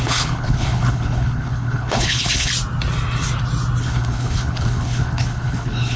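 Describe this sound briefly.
Fingers and palms rubbing and patting on the face, a faint scratchy skin-on-skin sound, over a steady low hum.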